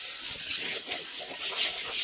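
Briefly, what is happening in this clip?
Corded angle grinder with an abrasive disc grinding rust off a steel wheel rim, with a scratchy, uneven sound as the disc works the metal.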